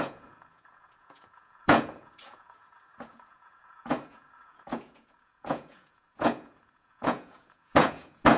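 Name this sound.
knocks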